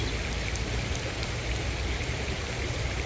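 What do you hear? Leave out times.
Open wood fire crackling under chicken wings grilling on a rack of sticks: a steady hiss with scattered small sharp pops.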